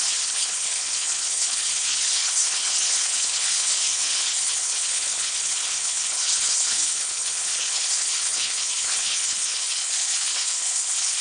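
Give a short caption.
Chopped bacon sizzling in a dry cast iron pan, a steady hiss as it starts to render its fat without any added oil.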